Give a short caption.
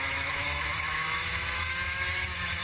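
Two-stroke racing kart engine at full race pace, recorded onboard.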